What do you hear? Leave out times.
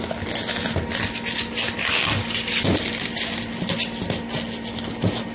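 Protective plastic wrap being pulled off a portable twin-tub washing machine and crumpled.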